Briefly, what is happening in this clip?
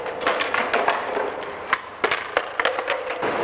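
Skateboards clacking and knocking on concrete paving as skaters pop tricks and land, with wheels rolling over the slabs: many sharp, irregular knocks over a steady background noise.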